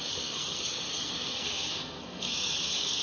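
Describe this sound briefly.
Belt-driven iron worker (steel shearing and punching machine) running, a steady mechanical whir with a hiss and a high whine from its motor and drive.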